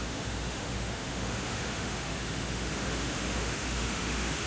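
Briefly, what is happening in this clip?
Steady outdoor street noise under an elevated subway line: an even hiss across the whole range.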